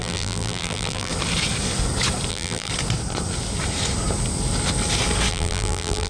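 Hands working a paper towel and the rubber dust seal around a motorcycle's front fork tube: soft rubbing with a few sharp clicks, over a steady background hiss. A low rumble comes in about four and a half seconds in and stops just before the end.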